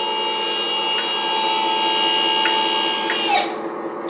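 Hydraulic pump motor of a 1/14 RC articulated dump truck whining steadily as the tipper bed is lowered. The pump winds down about three seconds in and spins up again near the end, over a lower steady hum.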